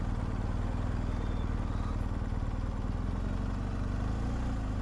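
Motorcycle engine running steadily at low speed, a low, even engine note as the bike rolls along slowly.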